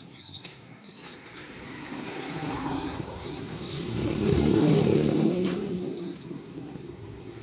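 A motor vehicle passing on the road, its engine growing louder to a peak about four and a half seconds in and then fading away. Small birds chirp briefly near the start and again near the end.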